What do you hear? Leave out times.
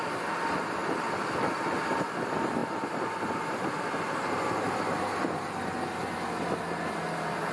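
Massey Ferguson 5455 tractor's four-cylinder turbo diesel running, heard close to its exhaust stack.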